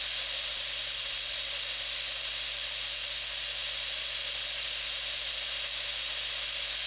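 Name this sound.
radio static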